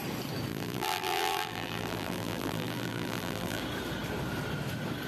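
A vehicle horn honks once, for about half a second, a little over half a second in, over steady traffic noise from motorcycles and other vehicles moving through a flooded street.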